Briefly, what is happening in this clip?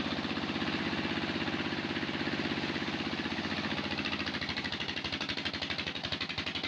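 A single-cylinder diesel engine mounted on a jeep runs hard with a fast, steady knock while it drives a saw cutting acacia logs into planks.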